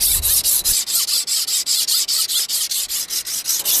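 A small diamond sharpener rasped quickly back and forth across the teeth of a Silky BigBoy 2000 folding saw blade, about five strokes a second in a steady rhythm, sharpening the saw.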